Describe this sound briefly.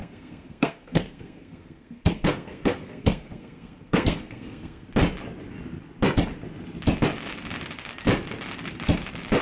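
Aerial fireworks shells bursting overhead.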